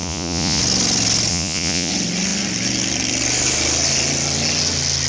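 Hot rod race car engines running hard around a dirt oval: a loud, steady engine drone that shifts slightly up and down in pitch.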